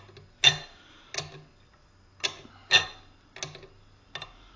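Sharp metallic clicks and clinks, about seven at uneven intervals, as an alligator wrench is repeatedly set on and turned on the square shank of a hand tap, running the tap the last of the way through a hole in cast iron.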